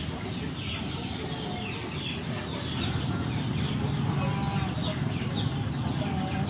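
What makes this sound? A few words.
birds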